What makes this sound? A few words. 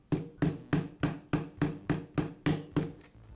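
tapping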